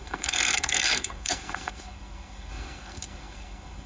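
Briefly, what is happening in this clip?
Cast-iron mechanical coin bank being worked.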